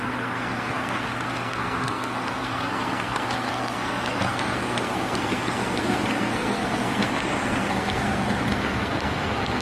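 HO-scale model train rolling past: model diesel locomotives and freight cars on the track, a steady motor hum under a rattle of wheels with light ticking over the rails. The rattle grows louder about halfway through as the cars pass close.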